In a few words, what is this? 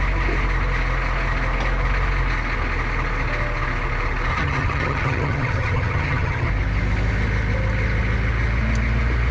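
truck engine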